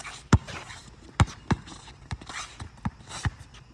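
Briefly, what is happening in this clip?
Basketball dribbled on an asphalt court: about ten sharp bounces at an uneven pace.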